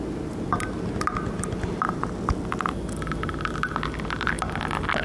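Utensils clinking and scraping against dishes in a kitchen: irregular sharp clicks and short ringing clinks over a steady low hiss, growing busier in the last couple of seconds.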